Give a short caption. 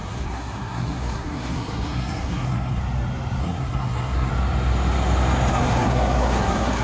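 Heavy trucks passing on a highway.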